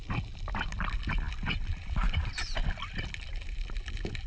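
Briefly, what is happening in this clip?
Underwater water noise picked up by a diver's camera.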